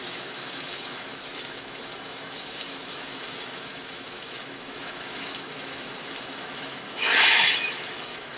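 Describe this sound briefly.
Stick (SMAW) arc welding with a 3/32 in. 7018 electrode, running a horizontal cap pass: a steady crackling sizzle from the arc.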